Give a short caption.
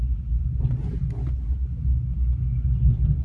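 Steady low rumble of road and running noise heard inside a car's cabin as the car is towed along behind a recovery truck.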